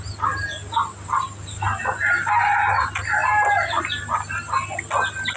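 Bird calls in the background: a string of short chirps, with one louder call about two seconds in that lasts about a second, and a few sharp clicks.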